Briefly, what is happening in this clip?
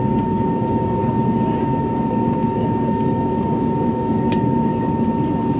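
Cabin noise inside an Airbus A320 on the ground after landing: a steady rumble of engines and airflow.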